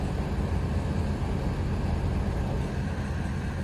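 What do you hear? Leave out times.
Heavy equipment diesel engine running steadily: a low, even drone that hardly changes.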